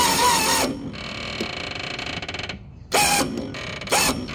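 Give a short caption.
A pop-up camper's 12-volt electric lift winch runs in short spurts, a ratcheting gear whir that stops and restarts several times.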